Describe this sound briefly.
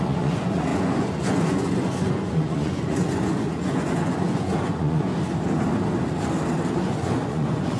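Hokuso Railway 7500-series commuter train rolling past close by, its wheels clattering over the rail joints of a level crossing.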